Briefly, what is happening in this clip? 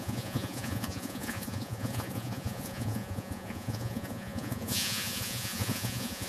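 Oil sizzling in a wok as spices fry, stirred with a silicone spatula, with a few light taps and a steady low hum underneath.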